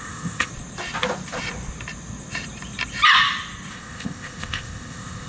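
A dog barks once, briefly, about three seconds in. Around it are faint scattered clicks and rustles from the wires and shaft being handled.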